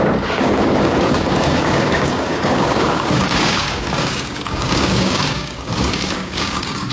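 A worn cardboard LEGO set box being pulled open and handled: crackling and scraping of the cardboard lid and flaps, loudest at the start, with rustling of the contents inside.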